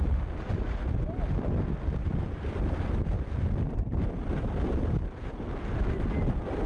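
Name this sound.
wind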